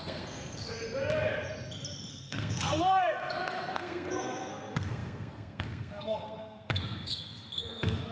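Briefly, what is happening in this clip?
Basketball game in an echoing gym: a ball bouncing on the hardwood court amid players' shouted, unintelligible calls.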